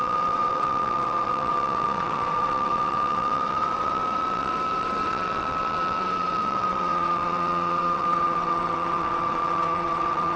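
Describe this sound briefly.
Motor and propeller of a radio-controlled model Cessna 337 running steadily in flight, heard close from the onboard camera: a loud, steady high whine with lower tones beneath it, over a rush of air.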